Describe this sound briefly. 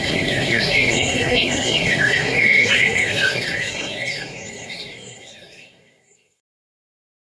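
A chorus of small birds chirping and twittering, many short rising and falling calls over a soft hiss.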